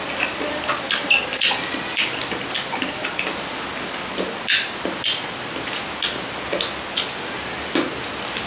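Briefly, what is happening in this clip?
Close-up eating sounds: irregular wet clicks and smacks of a mouth chewing rice and fish curry, with fingers squishing curry into rice.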